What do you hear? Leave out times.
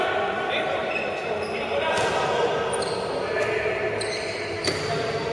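Handball match play in a large, echoing sports hall: a ball thudding on the court floor a few times amid held shouts and voices from players and spectators.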